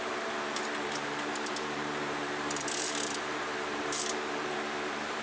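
Ratcheting wrench clicking as a bolt is turned down on the A/C delete pulley bracket: a few single clicks, then two short bursts of rapid ratcheting about three and four seconds in, over a steady background hum.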